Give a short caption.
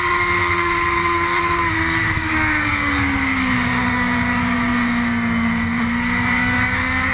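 BMW S1000RR inline-four superbike engine running hard at racing revs, heard on board.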